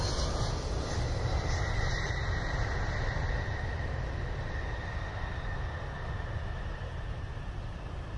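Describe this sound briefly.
Jet airliner's engines at takeoff power as it rolls down the runway and lifts off.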